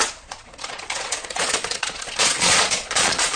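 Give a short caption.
Stiff clear plastic blister packaging crackling and clicking as hands pry it and tear it off a cardboard backing card.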